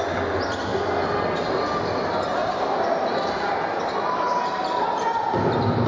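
Crowd chatter echoing in a basketball gym during live play, with a basketball bouncing on the hardwood court and brief high squeaks of shoes.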